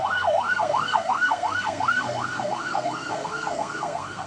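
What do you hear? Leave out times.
Fire truck siren in a fast yelp.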